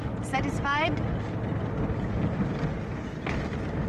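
Steady engine and road noise of a convertible car driving along, open to the air. About a second in, a short falling vocal sound from one of the occupants.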